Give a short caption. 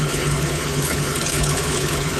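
A steady motor drone with a constant low hum, with scattered light clicks and patters of twigs and dry nest material falling as a bird's nest is pulled down inside a chimney.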